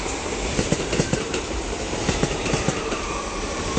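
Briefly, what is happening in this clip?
New York City subway trains running through the station: a steady rumble with wheels clacking over rail joints.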